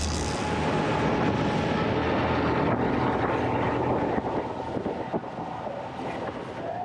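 Boat engine running under way, with a rush of wind and water; it grows somewhat quieter in the second half.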